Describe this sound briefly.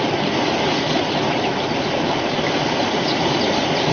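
Steady rush of flowing river water, a full, even noise.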